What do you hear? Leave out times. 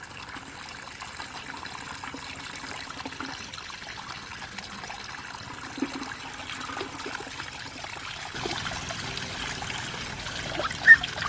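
Water trickling and splashing from the mouth of a tipped terracotta pot onto a slate stone.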